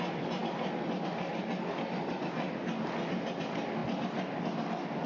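Large stadium crowd cheering: a steady, dense roar of many voices.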